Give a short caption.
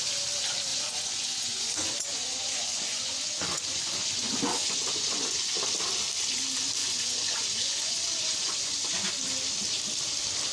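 Food frying in hot oil in an aluminium wok, a steady sizzle.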